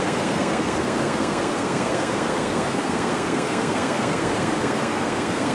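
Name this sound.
river rapids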